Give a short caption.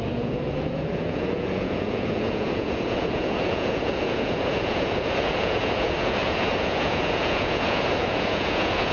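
Onboard sound of a car at speed on a race track.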